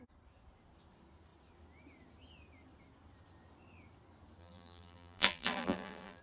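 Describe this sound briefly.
Light clicks and taps of tableware and food being handled: a small glass bowl and crumbled walnut pieces as a dish is topped by hand.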